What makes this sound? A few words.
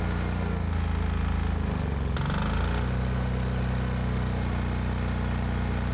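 diesel engine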